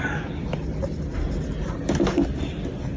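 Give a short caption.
Apple Pencil tip tapping and stroking on an iPad screen, as faint scattered clicks.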